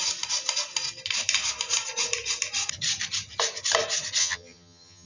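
Peeled raw potato rubbed up and down a flat stainless-steel hand grater: a quick run of rasping strokes, about three or four a second, that stops abruptly about four and a half seconds in.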